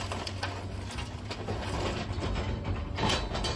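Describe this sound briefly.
Komatsu 200 excavator's diesel engine running steadily under load while house demolition debris cracks, crunches and knocks as it is crushed and handled.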